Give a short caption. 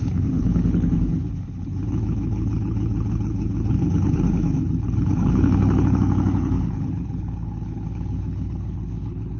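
Lifted Chevy Silverado Z71 pickup's engine running at low speed, the revs rising and falling in several surges as it crawls along a dirt trail. The sound changes abruptly a few times.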